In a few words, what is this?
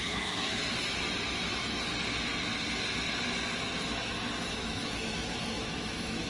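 jet engine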